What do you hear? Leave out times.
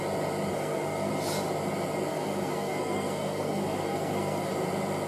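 Hotpoint 9530W washing machine's drain pump running with a steady hum and water gurgling, pumping out the sudsy wash water.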